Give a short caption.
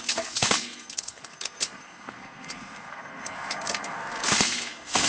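Machine-gun fire.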